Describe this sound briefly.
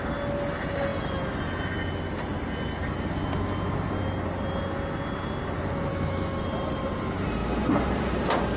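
Distant GWS Me-262 RC jet's electric ducted fans whining, the pitch slowly wavering up and down, over a steady rushing noise.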